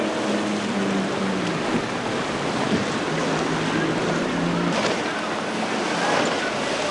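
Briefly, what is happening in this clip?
Yamaha 250 outboard motor running at speed with a steady drone, over the rush of waves, wake spray and wind.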